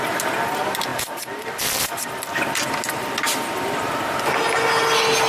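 Light metallic clinks and rattles of parts and tools being handled as a scooter's rear wheel is taken off for a drum brake shoe change. Near the end a steady rushing noise with a low hum grows louder.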